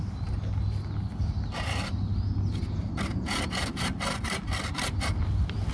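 Bow saw blade in a homemade wooden frame cutting wood, its blade freshly tensioned tight. One stroke about one and a half seconds in, then a quick even run of about ten short strokes, some four or five a second.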